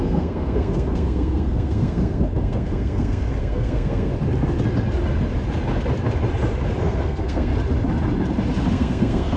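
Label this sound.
freight train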